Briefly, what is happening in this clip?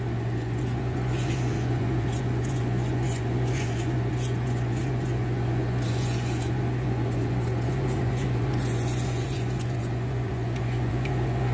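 Putty knife scraping and clicking against ceramic floor tile while grout is pressed into a missing grout joint and the excess scraped off: runs of short scrapes and clicks with a few longer strokes. Under it runs a steady machine hum.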